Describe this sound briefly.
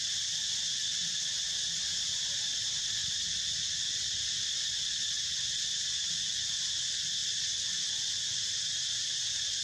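Steady high-pitched drone of a chorus of insects, with a fainter low rumble beneath.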